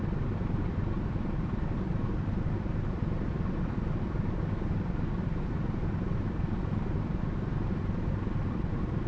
Sound effects > Other mechanisms, engines, machines
250801 194635 PH Ferry boat engine and exhaust system
Ferryboat engine and exhaust system. Recorded between Calapan city and Batangas city (Philippines), in August 2025, with a Zoom H5studio (built-in XY microphones). Fade in/out applied in Audacity.